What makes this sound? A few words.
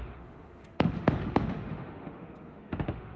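fireworks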